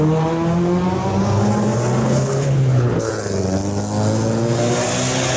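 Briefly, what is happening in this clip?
Race car engine accelerating at close range.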